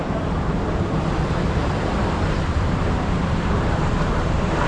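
Steady rushing ambience of water running down an open tube-slide flume, with wind on the microphone.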